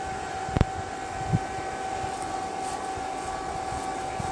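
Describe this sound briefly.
An electric blower-type motor running with a steady whine over a rushing-air noise.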